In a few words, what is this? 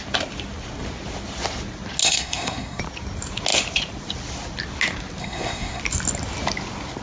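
dog chewing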